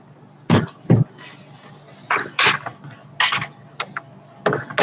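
About ten short knocks and thumps at irregular intervals, the loudest two close together near the end.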